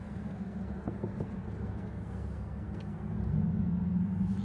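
A vehicle's engine running steadily with a low hum, its pitch stepping up and growing louder about three and a half seconds in. A few sharp handling clicks are heard over it.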